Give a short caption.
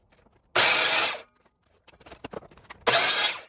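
A few brief bursts of a miter saw cutting pallet-wood strips, with silent gaps between them.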